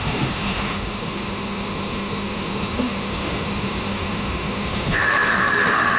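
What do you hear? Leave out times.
Automatic facial tissue bundling machine running, a steady hum with frequent clicks and knocks of its moving parts.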